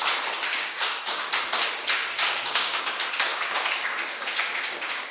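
Small audience applauding, a steady patter of many separate hand claps.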